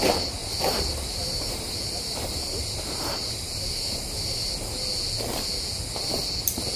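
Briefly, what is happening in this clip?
Insects chirping in a steady, pulsing chorus, with scattered rustles and light clicks of tent fabric and poles being handled.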